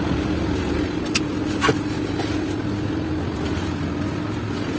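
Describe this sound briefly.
Old bus engine running steadily, heard from the driver's cab.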